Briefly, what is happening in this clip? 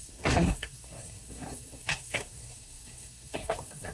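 A few scattered knocks and clicks as things are handled and moved about.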